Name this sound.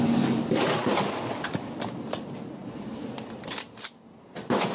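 rifle gunshot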